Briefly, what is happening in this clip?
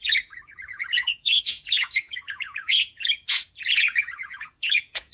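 Male budgerigar warbling: a long, rambling run of quick chirps, chatter and sharp clicks, broken only by short pauses.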